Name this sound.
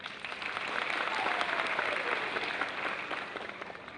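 applause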